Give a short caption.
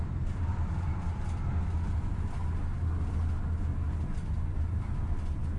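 AVG Stadtbahn tram-train running at speed on open track, heard from the driver's cab: a steady low rumble of wheels on rail, with a faint whine that rises and falls now and then.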